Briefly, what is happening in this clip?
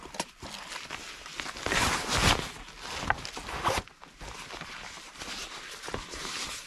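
Rustling and crinkling of a backpack's fabric as gear is stuffed into it, with a few sharp clicks and handling knocks.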